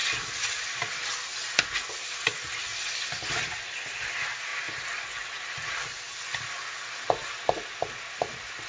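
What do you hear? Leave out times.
Chicken wings sizzling in their juices in a pot while a utensil stirs and turns them.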